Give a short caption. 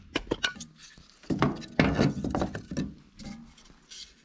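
A hatchet splitting kindling on a wooden chopping block: a quick run of sharp strikes.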